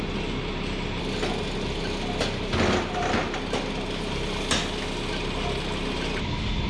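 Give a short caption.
Tractor engine running steadily.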